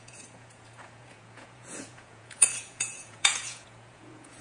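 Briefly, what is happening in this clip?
Metal chopsticks clinking and scraping against ceramic plates as noodles are picked up.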